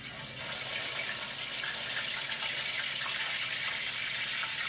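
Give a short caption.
A few light metal clinks.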